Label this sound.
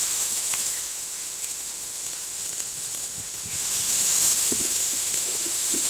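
frying food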